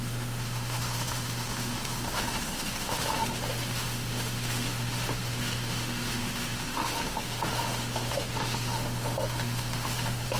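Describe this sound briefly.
Chicken and vegetables sizzling in a nonstick wok while a wooden spatula stirs them, with frequent short scrapes and taps of the spatula against the pan. A steady low hum runs underneath.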